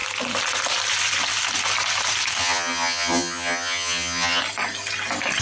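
Sliced garlic, ginger, green chillies and curry leaves sizzling and crackling in hot sesame oil in a nonstick frying pan, with a wooden spatula stirring them.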